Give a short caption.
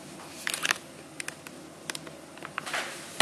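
Irregular crinkling and rustling handling noises.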